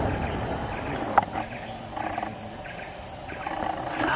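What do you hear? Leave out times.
Outdoor forest ambience.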